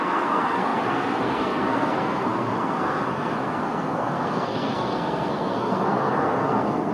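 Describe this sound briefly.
Boeing 747-8 freighter's four GEnx turbofan engines running steadily as the jumbo jet comes in to land low over the runway.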